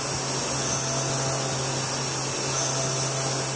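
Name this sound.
milling machine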